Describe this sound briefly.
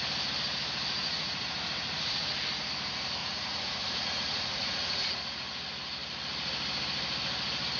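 Sawmill band saw running and cutting lengthwise through a wooden log slab.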